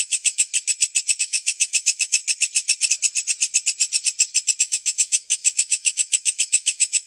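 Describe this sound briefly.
Walang kecek bush cricket (katydid) chirping: a fast, even train of high-pitched pulses.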